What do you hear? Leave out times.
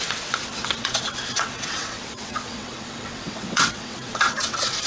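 Light clicks and taps of plastic paint cups and a stir stick being handled and set down on a newspaper-covered table.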